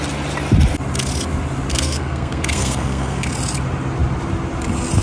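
Garlic cloves being peeled by hand: dry papery skins crackling and scraping in short scratchy strokes, with one dull thump about a second in.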